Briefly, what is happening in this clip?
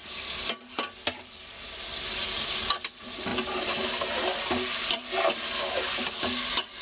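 Chicken pieces and chopped tomatoes sizzling in hot oil in an aluminium pot while a slotted steel spatula stirs them, with a steady frying hiss. The spatula scrapes and clinks against the pot now and then. This is the bhuna stage, the meat and masala being fried before any water goes in.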